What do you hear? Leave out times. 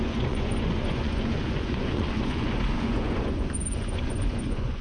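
Wind rushing over the microphone of a camera mounted on a cyclocross bike, with the rush of its tyres over gravel.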